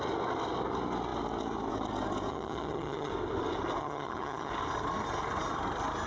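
Yakovlev Yak-11 trainer in flight, its radial piston engine and propeller giving a steady drone.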